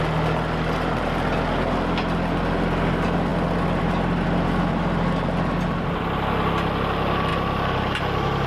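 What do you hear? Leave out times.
Compact tractor's diesel engine running steadily under loader work.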